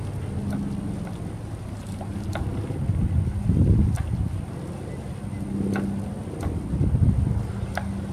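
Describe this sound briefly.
Hoveround MPV5 power chair's heavy-duty drive motors running with a steady low hum as it drives on concrete.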